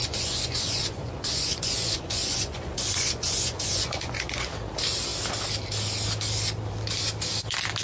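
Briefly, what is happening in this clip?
Aerosol spray can of VHT high-temperature primer hissing in a run of short bursts with brief pauses, laying a light dusting coat onto a turbo exhaust manifold.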